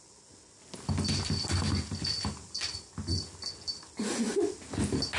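Welsh Corgi puppy in dog shoes scrambling on a wooden floor, starting about a second in: a quick run of clattering, scuffing steps, with a short whine about four and a half seconds in.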